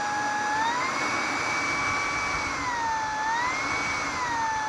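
Shark IZ202UKT cordless vacuum switched on, its motor whining with a rush of airflow. The whine steps up in pitch twice, once about a second in and again around three and a half seconds in, then drops back each time as the max-power boost trigger is pulled and released.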